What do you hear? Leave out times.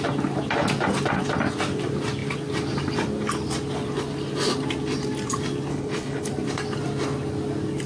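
Metal fork and spoon clicking and scraping against a takeaway food tray and sauce bowl while someone eats.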